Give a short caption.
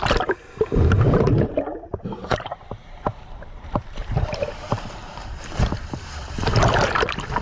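Choppy sea water sloshing and splashing around a camera held at the surface, the microphone dipping in and out of the water, in uneven surges with many sharp clicks and knocks.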